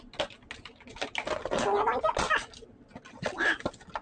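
Cardboard doll box and its plastic packaging being handled as a doll is worked out of it: a run of small irregular clicks, taps and crinkles.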